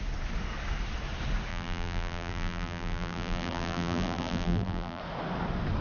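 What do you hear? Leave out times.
Inside a vehicle's cab driving slowly through shallow floodwater on a dirt road: steady low rumble of engine and tyres.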